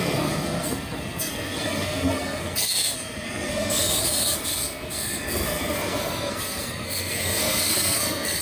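Siemens Desiro Double Deck S-Bahn train (SBB RABe 514) passing close along the platform, with a steady running noise of wheels on rails.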